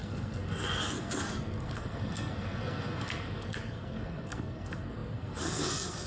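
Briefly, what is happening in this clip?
Close-up eating sounds: a man chewing and slurping noodles and chicken, with a few small sharp clicks, over a steady low hum.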